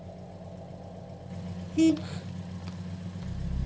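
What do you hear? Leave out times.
A car engine running low and steady.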